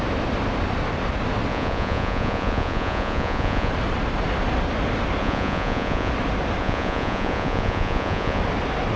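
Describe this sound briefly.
Jog Falls in monsoon flow: a steady, unbroken rush of falling water, heaviest in the deep low end.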